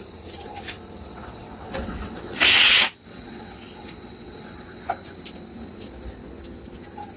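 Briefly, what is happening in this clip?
Small knife clicks and rustles as vegetables for sambar, green beans and shallots, are cut and trimmed over newspaper.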